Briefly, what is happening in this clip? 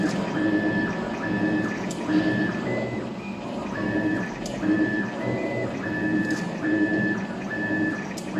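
Automatic wire stripping machine running through its cycle.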